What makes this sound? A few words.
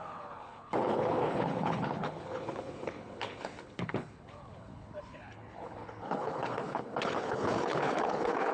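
skateboard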